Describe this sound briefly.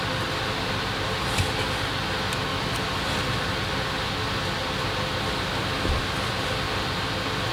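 Steady hum and rush of an electric fan running at the workbench.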